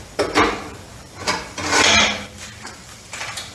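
Porter-Cable PCB660DP drill press table being fitted back onto its swivel support arm: a few knocks and scrapes of metal on metal, the loudest a sharp clank about one and a half seconds in.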